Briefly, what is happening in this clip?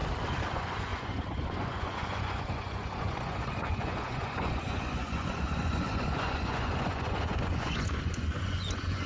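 Motorcycle running steadily along a village road, heard with wind buffeting the microphone. Two sharp knocks come in the latter part.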